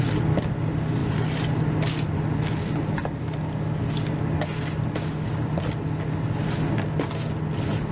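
Crushed Doritos tortilla chips crunching and crackling as wooden salad servers stir them into chili beans in a plastic container, with many irregular crackles and scrapes.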